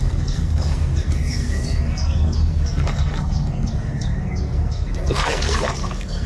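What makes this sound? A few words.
fish splash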